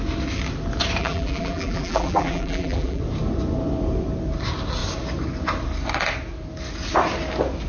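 Pages of a large hardcover art book being turned and smoothed flat by hand: several soft paper swishes and rustles, the loudest page sweeps coming late, plus a couple of light ticks.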